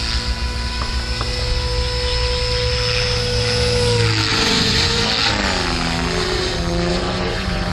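Radio-controlled model helicopter flying, its motor and rotor giving a steady whine that sags and wavers in pitch as it manoeuvres. About halfway through come two loud rotor whooshes a second apart as it passes close.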